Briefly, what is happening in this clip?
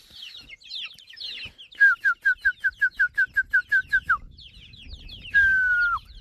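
Young chickens peeping.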